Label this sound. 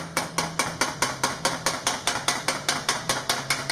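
hammer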